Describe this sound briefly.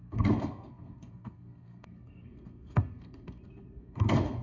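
A basketball thudding on a driveway and dunks on an outdoor hoop: a string of sharp ball bounces and landings, and four longer, louder rattles of the rim and backboard, evenly spaced. A steady low hum runs underneath.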